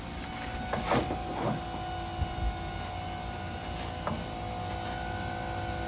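Electric motor of a pickup-bed motorcycle lift running with a steady hum while the loaded platform tilts up. A few metal clanks and rattles come about half a second in, and one more knock near the middle.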